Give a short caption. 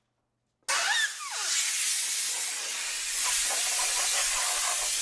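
Power tool spinning a brass wire wheel against the engine block's deck surface, scrubbing off paint overspray.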